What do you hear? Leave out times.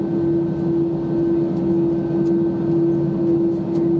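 Cabin noise of an Airbus A320-214 taxiing, heard from a window seat over the wing: the CFM56 engines' steady hum with one droning tone, over a constant rush of noise.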